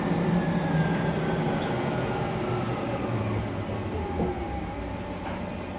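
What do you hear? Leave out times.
Mercedes-Benz Conecto NGT city bus heard from inside the cabin while under way.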